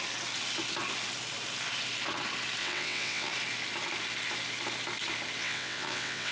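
Sliced venison sizzling gently in a cast iron skillet over low-medium heat, stirred and scraped with a silicone spatula. Scattered soft knocks of the spatula against the pan come through the steady sizzle.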